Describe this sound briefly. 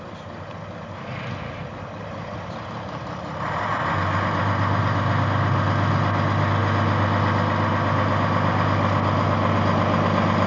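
Diesel shunter's engine running steadily.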